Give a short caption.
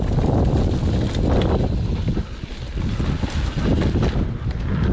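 Mountain bike descending a dirt trail covered in dry leaves: heavy wind buffeting on the microphone, with the rumble and crackle of the tyres rolling over leaves and dirt and the bike rattling over the bumps.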